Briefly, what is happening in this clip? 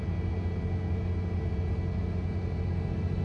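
City bus driving along, heard from inside the passenger cabin: a steady engine drone with road noise and a few thin high whines.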